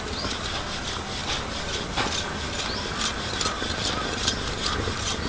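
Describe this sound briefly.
Wooden rolling pin rolling out a roti on a round stone board.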